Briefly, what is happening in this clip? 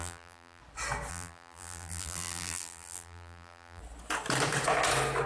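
A homemade tissue vending machine in operation: three bursts of mechanical clatter and rustling.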